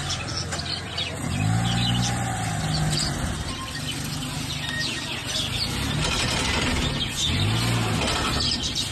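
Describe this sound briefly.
Maruti Suzuki Omni van's small petrol engine running as the van drives up and manoeuvres, its pitch rising and falling in several swells.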